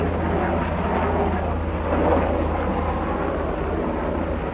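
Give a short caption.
Military helicopter flying past, its rotor beating steadily and low.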